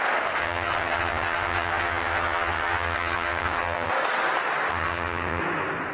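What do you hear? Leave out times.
Spectators applauding after a table tennis point.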